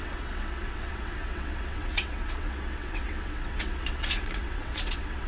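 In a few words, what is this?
metal parts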